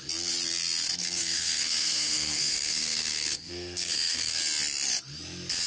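Bench grinder grinding a pointed steel hammer head: three spells of harsh, high-pitched hissing as the steel is pressed against the abrasive wheel. In the short gaps between them, as it is lifted off, the grinder motor's steady hum comes through. The sound cuts off suddenly near the end.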